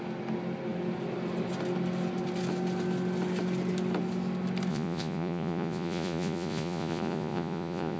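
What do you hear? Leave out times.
A 185 series electric train heard from inside the carriage while running: a steady hum from the motors and gearing that rises slowly in pitch as the train gathers speed, over the rumble of wheels on the rails.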